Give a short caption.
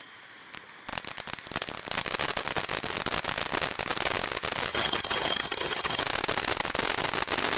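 Shogun Blazin' Fire ground fountain firework going off.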